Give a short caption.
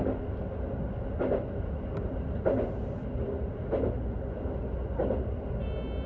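JR West 321 series electric train running at a steady speed, heard from inside the front car.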